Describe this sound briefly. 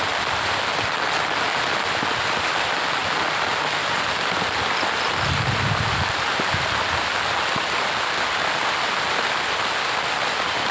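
Steady monsoon rain falling on grass, leaves and pond water: an even, unbroken hiss.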